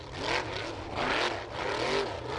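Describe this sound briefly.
Formula offroad buggy's racing engine revving hard in repeated throttle bursts.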